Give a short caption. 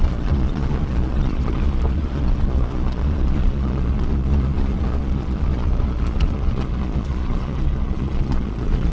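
Car driving over a rough dirt road, heard from inside the cabin: a steady low rumble of engine and tyres, with a few faint clicks.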